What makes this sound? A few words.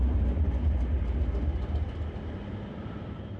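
diesel train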